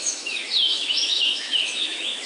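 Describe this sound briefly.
Songbirds singing: bursts of quick, high chirps and warbled phrases.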